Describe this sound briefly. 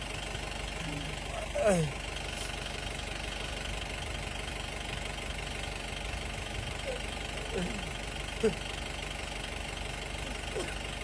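A steady low mechanical hum, like an engine running, with short scattered bursts of people's voices over it.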